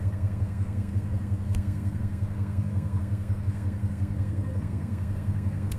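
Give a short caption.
A steady low background hum.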